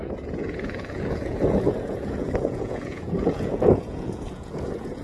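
A Coleman CT100U mini bike and a 110cc pit bike accelerating in a drag race, their small engines running under heavy wind noise on the microphone.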